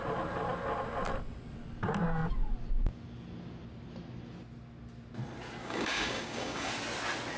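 A steady noise for about three seconds that cuts off suddenly, then after a short lull the knocks and rustling of a door being opened.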